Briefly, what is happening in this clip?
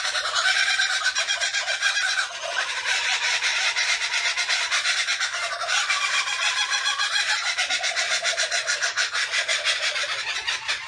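Several laughing kookaburras calling together in their laughing chorus: a long, loud run of rapid hooting notes that rise and fall.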